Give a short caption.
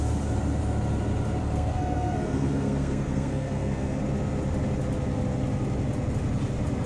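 Inside a 2001 Scania OmniCity city bus under way: its Scania DC9 five-cylinder diesel and ZF 4HP 502 automatic gearbox running, a steady low rumble with whining tones on top.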